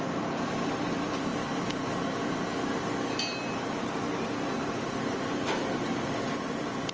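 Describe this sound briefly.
Steady mechanical drone of running machinery, even and unbroken.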